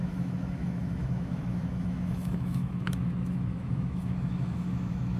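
A steady low electrical hum, with a faint click about halfway through.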